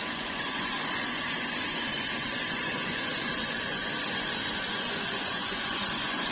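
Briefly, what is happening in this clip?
Band sawmill running, its blade sawing lengthwise through a large pine log: a steady, even mechanical noise.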